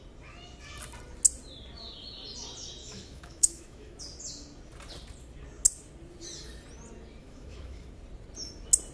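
Blue-black grassquits (tiziu) chirping. Four sharp, high chirps come a couple of seconds apart, with quicker runs of short high notes between them.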